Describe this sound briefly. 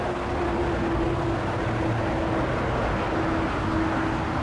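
Boeing 747-8's four GEnx-2B turbofans at take-off thrust: a loud, steady jet roar as the airliner rolls, lifts off and climbs away.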